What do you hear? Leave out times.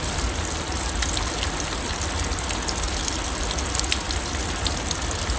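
Thin streams of water trickling down a mossy rock face, a steady splashing with many small drips and patters, over a steady low rumble.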